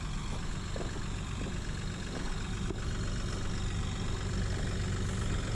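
Kioti NX5510 tractor's diesel engine running steadily as it pulls a grain drill across the field.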